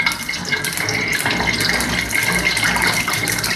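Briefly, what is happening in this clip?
Whole spices (green and black cardamom, black peppercorns, cloves and cinnamon) sizzling and crackling in hot oil in a steel karahi, stirred with a wooden spatula.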